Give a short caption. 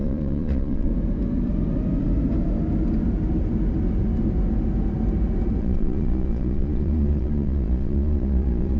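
Airbus A320neo's jet engines spooling up for the take-off roll, heard inside the cabin.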